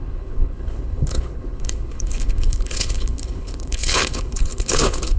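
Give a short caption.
A foil trading-card pack crinkling as it is handled and torn open.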